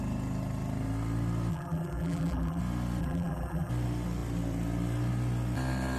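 A motor boat's engine running at a steady cruising drone, its note shifting slightly about a second in.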